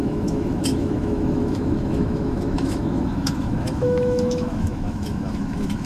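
Steady low rumble inside the cabin of a Southwest Boeing 737 on the ramp, its engines running. A short, steady higher tone sounds briefly about four seconds in.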